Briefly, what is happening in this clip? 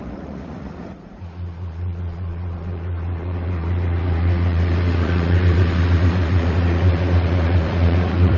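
Diesel multiple unit of two coupled railcar sets passing, its engines giving a steady low drone that swells as it comes by and eases off as it draws away.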